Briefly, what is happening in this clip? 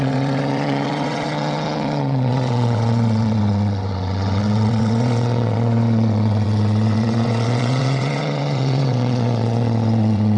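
Off-road 4x4's engine running hard.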